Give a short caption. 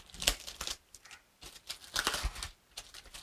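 Hole saw kit packaging being wrestled and torn open by hand: irregular bursts of crinkling and tearing.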